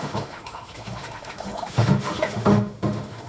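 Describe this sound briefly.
Kitchen tap running steadily into a sink while dishes are washed by hand, with a few sharp knocks and clinks of utensils against the sink.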